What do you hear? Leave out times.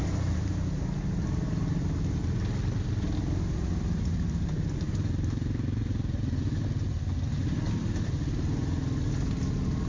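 Quad (ATV) engine running at low speed, its revs rising and falling as it crawls along a muddy track.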